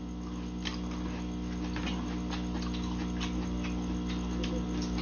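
Steady electrical hum with scattered faint clicks and smacks of people eating by hand: chewing, and fingers and food against plates.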